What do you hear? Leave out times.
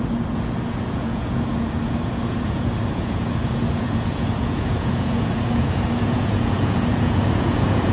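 JR Kyushu 800 series Shinkansen pulling out of the platform and accelerating past, its running noise building steadily louder.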